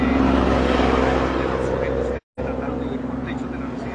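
A road vehicle passing close by, its engine and tyre noise loudest in the first two seconds and then easing off. The audio cuts out completely for a moment about two and a half seconds in.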